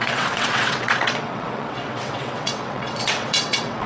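Food being handled on a steel serving plate: about half a dozen short rustles and light crackles, as of garnish going onto the rice, over a faint steady hum.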